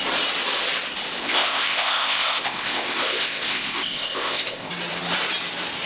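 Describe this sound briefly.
Automated fried-rice factory machinery running, with a continuous clatter and clinking of small hard pieces on metal; the sound changes abruptly several times.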